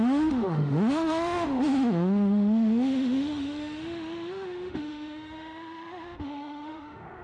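Porsche 911 GT3 rally car's flat-six engine revving hard, its note swooping up and down several times with the throttle and gear changes, then climbing steadily and growing fainter. Two sharp cracks come in the second half.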